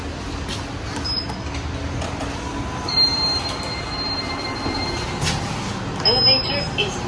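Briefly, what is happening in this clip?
Schindler 5000 machine-room-less passenger lift: a few short high beeps.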